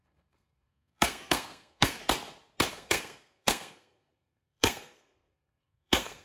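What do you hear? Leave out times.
Handgun shots fired singly and in quick pairs, about two dozen in all.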